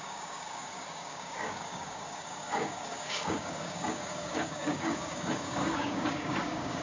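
Steam tank locomotive hissing steadily with steam blowing from its cylinder drain cocks, then setting off: from about a second in, its exhaust beats start, a few uneven chuffs a second, growing louder as it comes closer.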